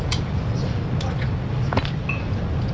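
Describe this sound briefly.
Several sharp metal clinks and knocks as a car's front strut is worked loose and pulled out of its steering knuckle, over a steady low workshop hum.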